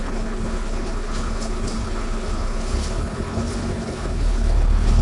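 Car engine idling steadily, with a louder low rumble coming in about four seconds in.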